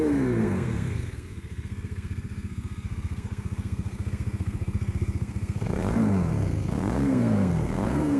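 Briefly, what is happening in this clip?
Bajaj Dominar 400's single-cylinder engine running through an aftermarket slip-on exhaust: a steady idle.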